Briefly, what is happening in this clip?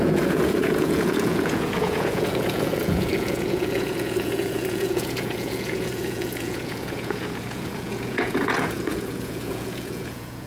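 Light clinks and taps of a Flair espresso maker's metal portafilter and plastic dosing funnel being handled on the counter.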